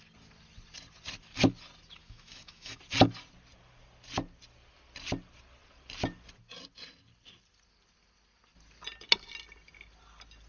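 Cleaver chopping an onion on a round wooden chopping block: sharp knocks of the blade striking the wood, about one a second. A short pause follows, then one more knock with a brief clatter near the end.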